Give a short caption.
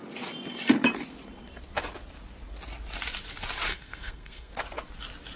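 Close-miked eating: puffed fried flatbread (luchi/puri) being torn and bitten, with chewing and wet mouth sounds. Sharp clicks and snaps come throughout.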